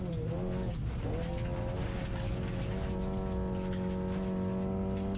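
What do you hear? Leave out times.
Rally car's engine at high revs heard from inside the cabin, its pitch holding steady for long stretches and changing abruptly at shifts and lifts.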